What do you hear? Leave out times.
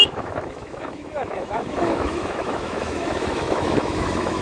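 A vehicle's engine and road noise as it drives along, a steady low rumble.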